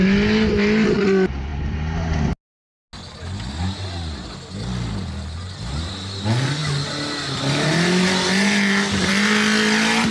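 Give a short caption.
Modified Maruti Suzuki Gypsy 4x4 engines revving up and down under load as they climb a muddy, rocky slope, the pitch rising and falling again and again.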